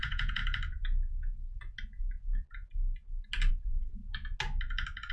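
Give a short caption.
Computer keyboard being typed on: scattered single key clicks.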